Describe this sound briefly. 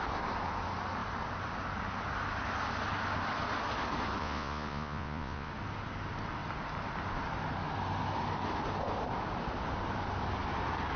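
City street traffic.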